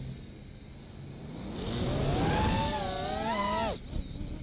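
FPV quadcopter's 2207 brushless motors and propellers, heard from the onboard camera. At the start the throttle is cut and mostly air rush is left. From about two seconds in the motor whine climbs back and wavers in pitch, then drops off sharply near the end as the throttle is chopped again.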